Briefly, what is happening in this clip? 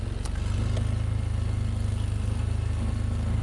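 Polaris six-wheeler ATV engine running at a steady low drone while driving through brush, heard close up from the handlebars.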